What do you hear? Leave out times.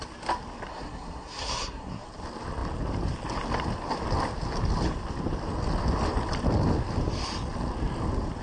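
Mountain bike ridden fast down a dirt singletrack: wind noise buffeting the microphone over the hum of knobbly tyres on dirt, with the bike rattling and knocking over bumps and roots.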